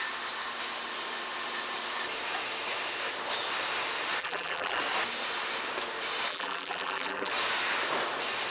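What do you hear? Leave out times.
Automated beer bottling and capping line running.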